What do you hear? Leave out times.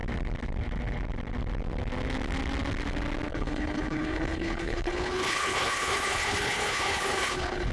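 Motorcycle engine heard from an onboard camera at racing speed, under heavy wind rush on the microphone.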